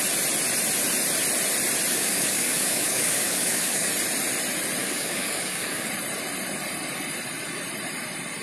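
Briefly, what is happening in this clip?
Steady rushing of river water over rocks, a dense, even hiss, the river running high after rain.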